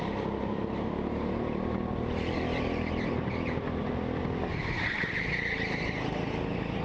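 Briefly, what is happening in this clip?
Go-kart engine running hard under the onboard camera, its note rising and falling through the corners. The tyres squeal on the smooth indoor track several times as the kart slides through bends.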